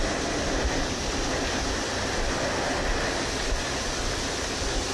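Steady rushing hiss of shelled corn pouring from an overhead spout into an open-top semi grain trailer, with a low rumble underneath.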